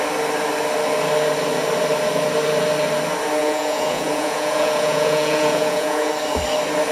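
Handheld immersion blender running steadily, its blade whirring in egg yolks and oil as it emulsifies them into mayonnaise. Two brief low bumps come about halfway through and near the end.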